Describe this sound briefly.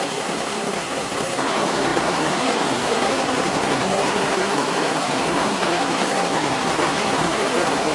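Multi-head Jintel computerized embroidery machine running, its needle heads stitching in a fast, steady mechanical clatter.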